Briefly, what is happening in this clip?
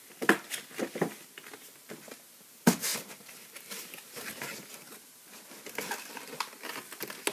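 Cardboard toy box being handled and opened with a knife: scattered rustling, crinkling and scraping, with many short sharp clicks and knocks.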